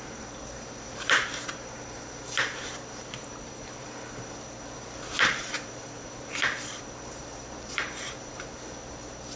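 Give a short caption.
Kitchen knife slicing strawberries on a plastic cutting board.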